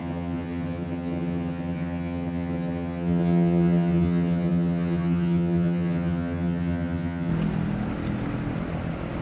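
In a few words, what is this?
engine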